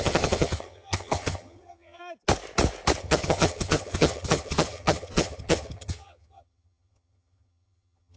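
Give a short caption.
Loud automatic rifle fire, the covering fire for a fighting withdrawal.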